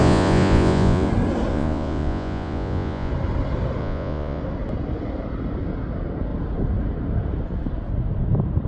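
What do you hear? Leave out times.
A twin-engine widebody jet airliner on final approach passing low overhead.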